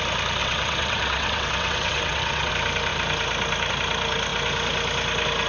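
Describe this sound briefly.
Tractor's diesel engine running steadily.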